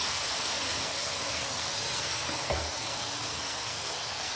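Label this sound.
frying food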